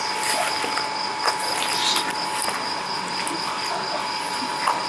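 Steady high-pitched insect trill, slightly pulsing, with a lower steady tone beneath it. Two short sharp clicks come about one and a half seconds in and near the end.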